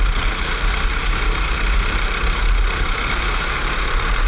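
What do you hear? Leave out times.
Racing kart engine running hard, heard from an onboard camera on the kart, with a heavy low rumble under it.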